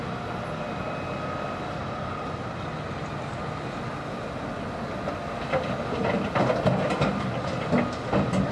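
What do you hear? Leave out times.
Hitachi Zaxis 350 LCN tracked excavator working: its diesel engine runs steadily under a constant high hydraulic whine.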